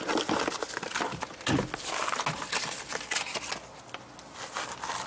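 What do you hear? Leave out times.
Rustling, crinkling and scattered clicks and knocks of a hand rummaging under a car seat and handling a small cardboard box.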